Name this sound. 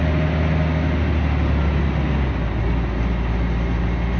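bus engine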